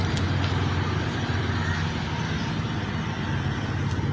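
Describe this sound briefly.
Outdoor background: a steady low rumble.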